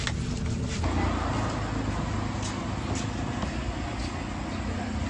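Steady low rumble of a motor vehicle running, with a few light clicks at first; it grows louder and fuller about half a second in.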